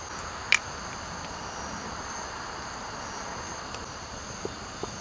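Steady high chirring of insects over a soft hiss, with one sharp click about half a second in and a few faint ticks near the end.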